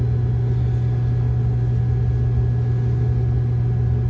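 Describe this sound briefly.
Electric sewing machine running steadily as it stitches a seam.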